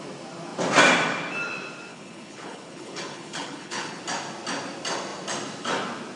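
Hammer blows on metal: one loud clang that rings on about half a second in, then a steady run of about eight quicker strikes, two to three a second.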